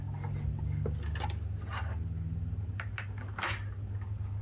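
Handling of a plastic USB-rechargeable LED tube lamp: light rustles and taps, then two sharp clicks about three seconds in and a loud plastic clack a moment later, around when the lamp is switched on. A steady low hum runs underneath.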